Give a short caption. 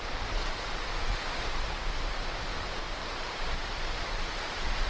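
Small sea waves breaking and washing up on a sandy beach.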